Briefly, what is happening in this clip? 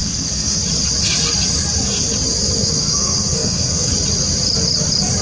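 Steady, high chorus of field insects such as crickets, buzzing without pause over a low background rumble.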